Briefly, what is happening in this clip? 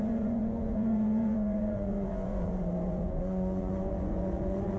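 Vintage BMW racing car's M10 four-cylinder engine pulling hard at high revs, its pitch climbing steadily.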